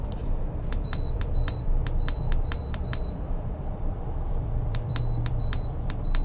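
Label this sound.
remote control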